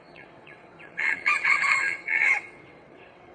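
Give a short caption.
Red junglefowl rooster crowing.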